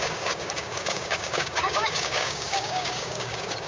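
Footsteps of children running and scuffing on a hard dirt field, with a sharper thud of a football being kicked about a second in; children's voices faintly in the background.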